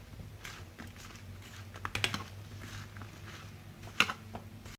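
Bitter gourd rings being tossed and rubbed by hand with spice powder in a stainless steel bowl: faint scattered clicks and rustles, the sharpest about two seconds in and again about four seconds in, over a low steady hum.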